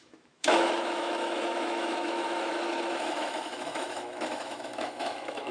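Electric stone grain mill switching on about half a second in and running steadily, grinding spelt into flour. A few light clicks come before it starts, and its hum shifts slightly a few seconds later.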